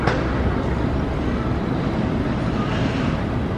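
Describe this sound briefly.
Jet airliner's engines at takeoff thrust during the takeoff roll: a steady low rumble.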